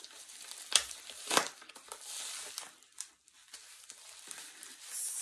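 Plastic bubble-wrap packaging crinkling and rustling as hands pull at it to get it open, with two sharp crackles about a second in.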